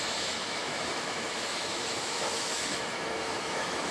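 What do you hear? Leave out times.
Tokyu 2020 series electric train rolling slowly into the station with a steady rumble of wheels on rail.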